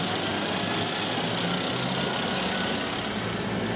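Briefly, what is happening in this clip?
Tracked M109 self-propelled howitzers driving: steady diesel engine noise with the clatter of steel tracks and the high, wavering squeal of track links and road wheels.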